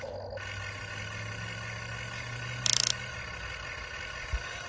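Huina 1592 RC excavator's electric motors running with a steady low hum as the boom and bucket work down into the dirt. There is a brief loud rattle about three seconds in and a single low thump near the end.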